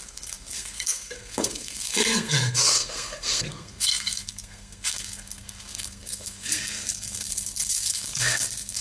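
Wrapped sweets clinking and rattling in a small glass bowl as they are handled and dropped back in, with some wrapper crinkle and bits of laughter.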